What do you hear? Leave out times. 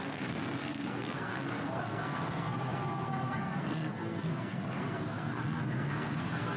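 Several 450-class motocross bikes racing on a dirt track, their engines rising and falling in pitch as the riders work the throttle.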